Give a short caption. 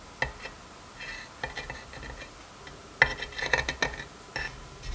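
Metal palette knife and scraper smoothing buttercream icing on a cake, scraping and clicking against a metal cake turntable.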